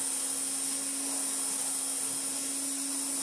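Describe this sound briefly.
1980s Hoover Constellation 867a canister vacuum running: a steady motor hum under a rushing air hiss.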